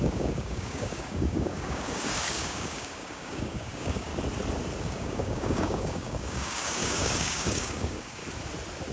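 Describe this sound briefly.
Wind buffeting the microphone over choppy lake waves.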